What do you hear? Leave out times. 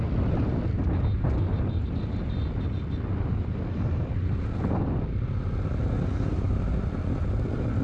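Bajaj Pulsar NS200 motorcycle ridden at a steady road speed, its single-cylinder engine running under heavy wind rush on the microphone.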